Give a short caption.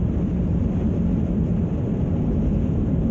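Steady road noise inside a moving car at cruising speed: a continuous low rumble of engine and tyres.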